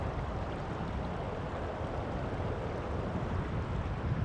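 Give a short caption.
Shallow river water rushing and gurgling over rocks, a steady wash close to the microphone.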